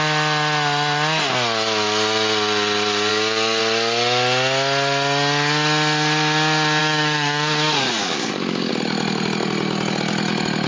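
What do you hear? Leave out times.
Vintage Husqvarna chainsaw with a 28-inch Sugihara bar and .404 chain running at full throttle while cutting through a log. The engine pitch sags and recovers repeatedly as the chain loads up in the cut.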